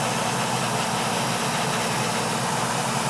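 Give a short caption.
Airbrush spraying paint with a steady hiss over the hum of its air compressor.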